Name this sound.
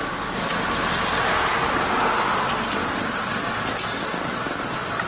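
room tone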